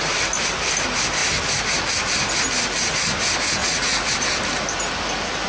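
Rhythmic rasping strokes, about three a second, starting about half a second in and stopping near the end, over the steady rush of the river.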